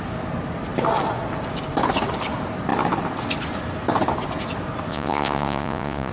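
Tennis rally: a ball struck back and forth by rackets, six crisp hits about a second apart.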